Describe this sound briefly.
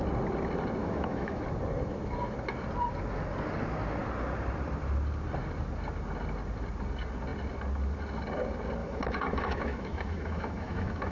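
Steady low rumble of riding a bicycle through city traffic, picked up by a camera mounted on the bike.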